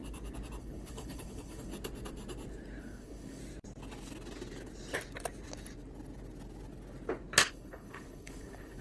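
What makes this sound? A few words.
coloured pencil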